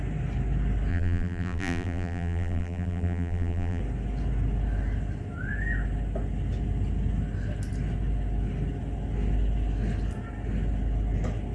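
A steady low rumble, with a few sharp clicks and small mouth noises from eating rice and curry by hand.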